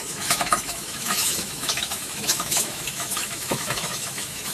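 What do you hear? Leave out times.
Paneer cubes sizzling in a little hot oil in a non-stick frying pan as they are set down one by one, with many small taps and clicks of the cubes against the pan over a steady sizzle.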